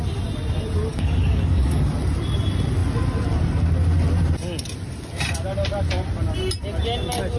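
Street background with a steady low rumble and faint voices. The rumble drops suddenly about halfway through, then a few sharp metal clinks follow.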